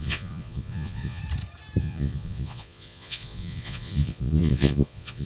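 A rooster crowing in the background, one call of about two seconds starting about half a second in. Close crackling clicks and low knocks come from eggshells being peeled off grilled eggs by hand, the low knocks loudest near the end.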